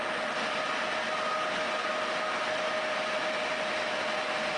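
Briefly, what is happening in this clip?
Passenger train coach running at speed, heard from inside: a steady rush of wheels on rails with a constant high hum.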